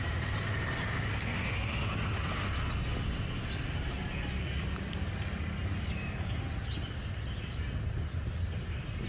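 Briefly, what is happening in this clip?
A steady low rumble of traffic.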